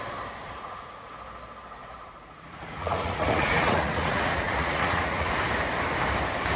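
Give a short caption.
Express passenger trains passing through at speed, the first an HST: a loud rush of wheels on rail and air.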